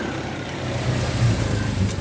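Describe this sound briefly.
Engine of a small vehicle towing a sled on a strap, running steadily under light load.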